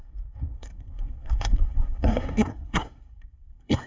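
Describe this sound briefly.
A CZ 75 SP-01 pistol firing a string of about fifteen shots, mostly in quick pairs.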